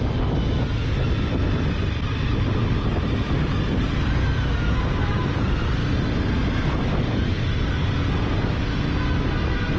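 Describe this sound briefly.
Honda CBR250R single-cylinder engine running while the motorcycle is ridden, its pitch rising and falling with the throttle, under steady wind rush on the microphone.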